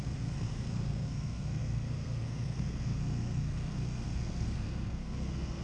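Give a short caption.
ATV engine running steadily while the machine is ridden, a low rumble that holds fairly even.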